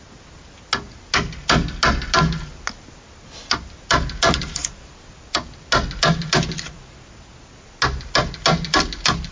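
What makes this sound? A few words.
hammer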